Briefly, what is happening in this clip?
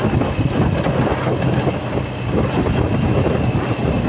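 Motorcycle engine running steadily under way in traffic, with wind and road noise on the microphone.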